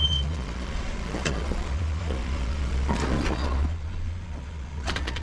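Off-road vehicle's engine running at low revs, a steady low drone, with scattered knocks and rattles from the vehicle. A high beep-like tone stops just under half a second in.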